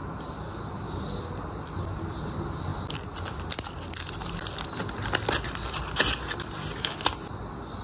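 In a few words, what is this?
foil wrapper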